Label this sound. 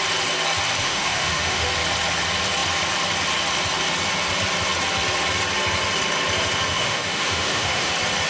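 lathe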